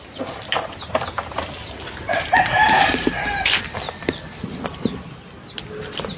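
A rooster crowing once, starting about two seconds in and lasting about a second and a half, with small birds chirping high and thin around it and a few light clicks.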